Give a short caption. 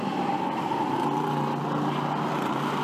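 A pack of Bomber-class stock cars racing on a short oval, their engines running together in a loud, continuous drone. Several times the pitch rises and falls as cars pass through the turns.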